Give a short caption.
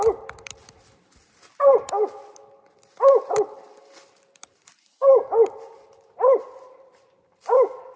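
Original Mountain Cur tree-barking.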